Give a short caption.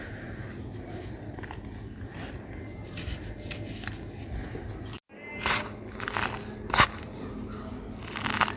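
Dry red dirt being squeezed and crumbled by hand, with soft crunching as lumps break apart between the fingers.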